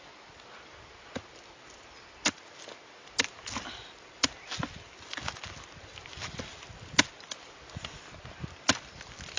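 Machete blade chopping into a rotten tree stump: a string of sharp, irregular strikes, about one a second, with softer knocks between.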